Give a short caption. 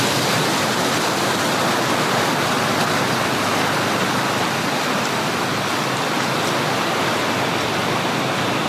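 Ocean surf breaking and washing up a sandy beach.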